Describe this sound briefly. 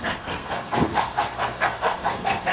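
Steam locomotive working hard with a passenger train.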